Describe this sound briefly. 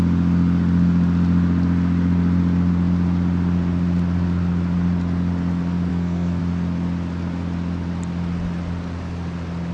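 A motor vehicle's engine hum, steady in pitch and slowly fading away, over a steady hiss of rain and river water.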